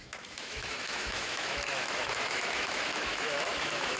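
Spectators clapping in a large gymnasium: a few separate claps begin about a third of a second in and swell within a second or so into steady applause, with scattered voices in the crowd.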